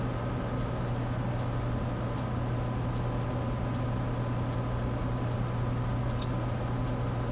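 Steady low hum with hiss and a few faint steady high tones, with scattered faint small ticks and one slightly clearer tick about six seconds in.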